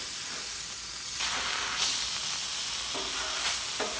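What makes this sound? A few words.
sizzling meat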